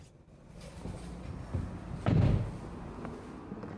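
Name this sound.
car door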